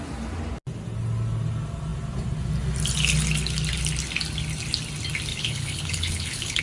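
A thin stream of water running from a bathroom sink tap and splashing onto a cat lying in the basin. The splashing starts about two and a half seconds in and then runs steadily, with many small drips and patters.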